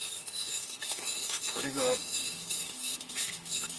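Hot sauce and melting butter being stirred in a pan, the utensil clicking and scraping against the pan over a faint sizzle.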